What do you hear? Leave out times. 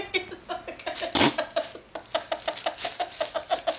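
A woman's stifled laughter.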